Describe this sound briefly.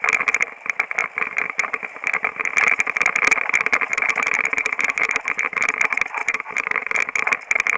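A mountain bike rattles and clatters continuously as it is ridden fast over a rough dirt trail. The sound is a dense run of knocks and jolts heard up close from the moving bike, easing briefly a few times.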